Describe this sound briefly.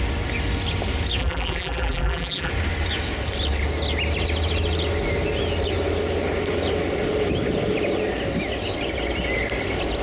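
Outdoor ambience of small birds chirping over a low, steady rumble.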